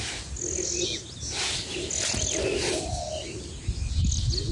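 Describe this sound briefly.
Outdoor field ambience.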